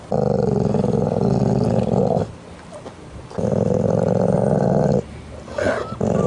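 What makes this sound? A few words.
dog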